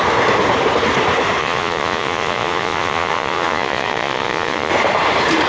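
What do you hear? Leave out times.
Alco WDM-3A diesel locomotive and its express coaches passing at speed, about 110 km/h, with the rapid clickety-clack of wheels over the rail joints.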